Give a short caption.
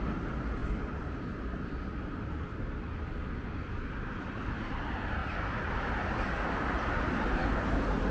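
Road traffic.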